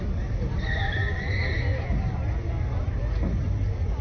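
Steady low outdoor rumble with faint voices in the background; about a second in, a high-pitched squeal holds for just over a second, its pitch rising slightly.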